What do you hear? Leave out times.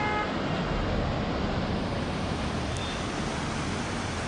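Steady rush of a fast mountain river over rocks.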